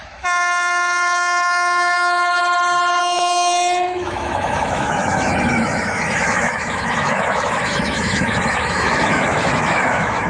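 Locomotive horn of an Indian Railways express train (the Shri Shakti Superfast Express) sounding one long, steady blast of about three and a half seconds as it approaches. Then the coaches pass close by with a loud, continuous rush and rattle of wheels on the rails.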